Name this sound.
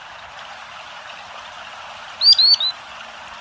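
bird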